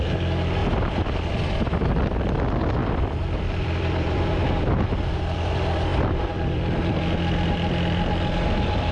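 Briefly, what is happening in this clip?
Quad bike engine running steadily while being ridden, its pitch drifting up and down a little with speed.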